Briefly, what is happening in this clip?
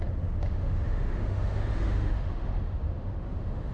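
Steady low wind rumble on an action camera's microphone while moving through a city street.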